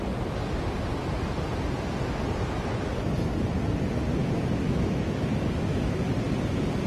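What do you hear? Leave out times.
Ocean surf breaking and washing up the beach, heard as a steady rushing noise.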